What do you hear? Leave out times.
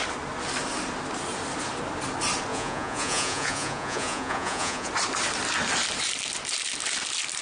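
Packaging being handled and opened: a cardboard box and the plastic wrap around a tactical pen.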